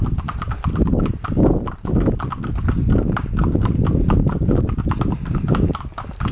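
Hooves of two small ponies walking on a tarmac lane, a quick, uneven clip-clop of many strikes, over a heavy low rumble.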